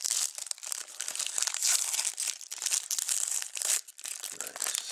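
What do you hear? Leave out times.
Foil wrapper of a Panini Dominion hockey card pack being torn open and crinkled by hand.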